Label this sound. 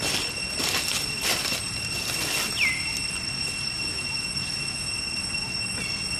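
animal call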